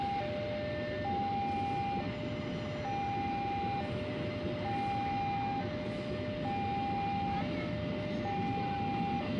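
Level-crossing warning alarm sounding two alternating tones, a higher and a lower, each held just under a second, over the rumble of a passenger train passing.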